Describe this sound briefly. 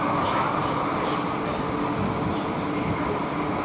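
Electric metro train running along the track, heard from inside the driver's cab: a steady rumble of wheels on rails with a faint steady hum.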